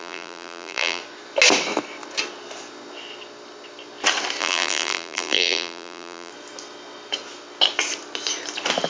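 Paper bag and food wrapper crinkling and rustling in short, sharp bursts, loudest about one and five seconds in.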